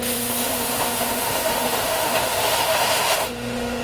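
Belt sander running with the edge of a small wooden wheel, spinning on a screwdriver shaft, held against the sanding belt: a steady rasping hiss of wood being sanded over the motor's hum, starting just after the beginning and stopping shortly before the end.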